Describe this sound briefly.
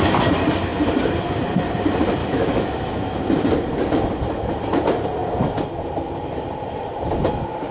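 JR 115-series electric train pulling away and passing close by: a motor hum rising in pitch as it accelerates, with the wheels clicking over rail joints.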